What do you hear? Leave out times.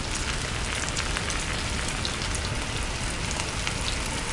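Flour-dredged pike pieces frying in hot vegetable oil in a frying pan.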